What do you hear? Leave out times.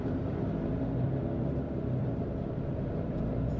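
Volvo B9TL bus heard from inside the cabin while running, its engine drone joined by a slight cooling-fan whine, the 'hoover' sound.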